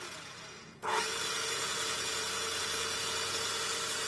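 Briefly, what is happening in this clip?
An electric power tool motor runs at steady speed with a constant whir.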